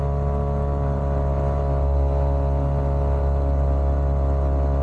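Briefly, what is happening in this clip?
Small outboard motor on an inflatable dinghy running steadily.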